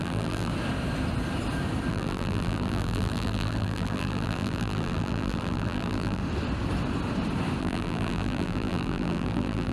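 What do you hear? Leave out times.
Freight trains passing on a curve.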